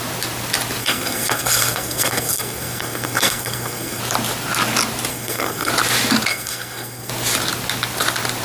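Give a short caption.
Clear plastic lure packaging being handled and pried open, giving irregular crinkles, clicks and sharp snaps.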